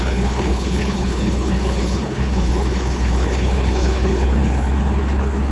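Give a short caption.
Tata Hitachi EX200 crawler excavator's diesel engine running steadily under load while the machine digs, a continuous low rumble.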